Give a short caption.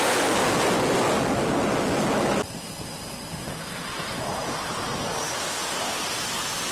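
Jet engine noise from an F/A-18F Super Hornet on a carrier flight deck: a loud hiss.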